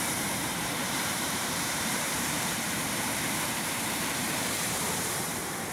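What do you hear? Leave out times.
Ocean surf breaking on a beach.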